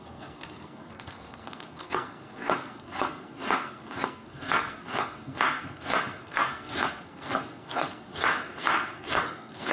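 Knife chopping on a cutting board in a steady rhythm of about two strokes a second, starting about two seconds in after a few faint ticks.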